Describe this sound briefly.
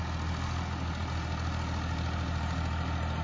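Farm tractor engine running steadily under load as it drives a rotavator tilling the soil.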